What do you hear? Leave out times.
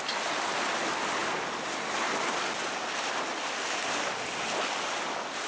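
Wind buffeting the microphone over the steady rush and splash of a moving boat's bow wave through open sea.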